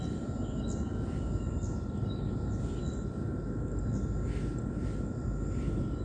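Outdoor ambience: a steady low rumble under a constant thin high insect tone, with scattered short bird chirps.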